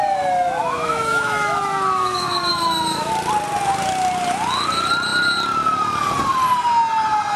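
Several fire-engine sirens wailing together. The main siren rises quickly and then falls slowly, about every four seconds, with other sirens sweeping over it.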